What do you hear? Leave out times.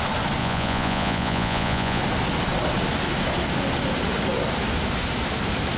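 Steady background roar of a busy indoor train-station concourse.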